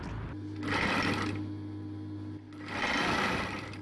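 Electric sewing machine running in two short bursts, about a second in and again about three seconds in, with a steady hum between.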